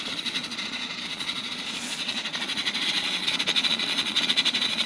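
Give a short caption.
Steam hissing from the pressure valve of a Cuchen IH electric pressure rice cooker as it cooks sticky rice under pressure.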